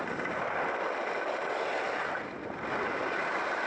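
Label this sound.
skis on snow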